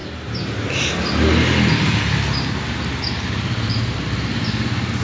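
Low engine hum of a motor vehicle that swells about one and a half seconds in and then eases off, with small high chirps repeating about twice a second.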